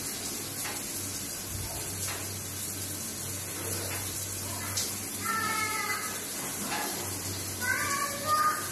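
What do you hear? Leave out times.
Modena tankless gas water heater running, a steady rushing with a low hum.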